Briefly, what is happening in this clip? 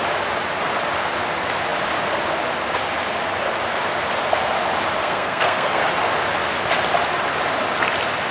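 Fountain water jets splashing and rushing, a continuous even water noise with a few brief louder surges.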